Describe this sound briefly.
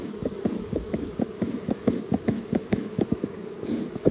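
Honeybees from an open hive humming steadily.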